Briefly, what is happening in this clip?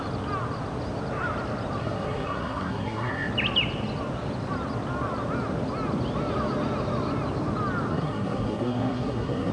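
Birds calling at dawn: many small high chirps and a lower repeated trilling throughout over a steady outdoor hush.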